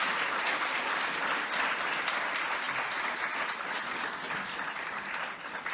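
Audience applauding, the clapping gradually dying down towards the end.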